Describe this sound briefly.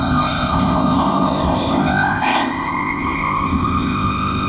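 Emergency vehicle sirens wailing, two or more overlapping, each sweeping up and down in pitch, over the steady low rumble of a moving car's road noise.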